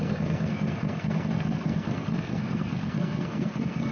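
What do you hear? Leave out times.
Moto Guzzi Breva 1200's air-cooled V-twin idling steadily.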